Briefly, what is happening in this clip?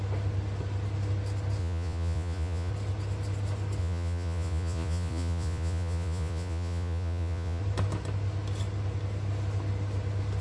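Spoon stirring thick banana loaf batter in a bowl, making faint scrapes and light clicks, over a steady low hum.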